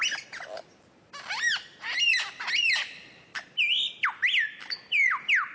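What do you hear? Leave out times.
Bird-of-paradise (cendrawasih) calling: bursts of rapid, sharp squawking and whistled notes, broken by short pauses.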